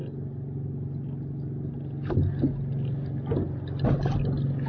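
A boat motor hums steadily while the wake of a passing boat slaps against the hull in several splashes and knocks from about halfway through, the sharpest knock about four seconds in.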